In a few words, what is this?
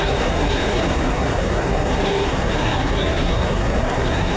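bird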